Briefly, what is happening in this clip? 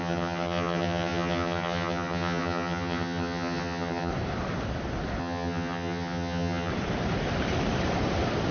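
Ocean surf.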